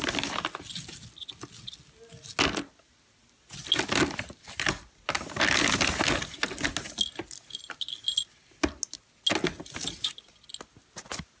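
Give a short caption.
A ferret digging and rolling in a plastic bag of pellet litter: pellets rattling and the bag crinkling in irregular bursts.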